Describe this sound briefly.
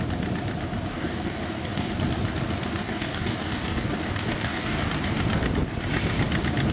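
Farm tractor engine running steadily, with a rapid, even firing beat.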